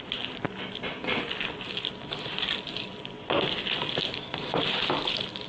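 A hand squeezing and kneading a wet mixture of minced meat, gram flour, egg and spices in a bowl: irregular soft squelches, with a louder one a little past halfway.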